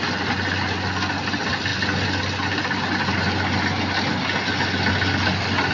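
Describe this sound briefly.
Tracked rice combine harvester's engine running steadily as the machine cuts rice, with a low, pulsing drone.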